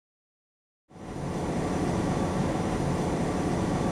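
Silence, then about a second in a steady, loud vehicle rumble starts abruptly, a motor vehicle's engine running with outdoor noise.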